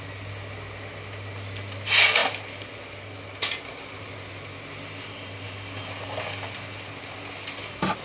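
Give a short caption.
Small drum concrete mixer running with a steady hum.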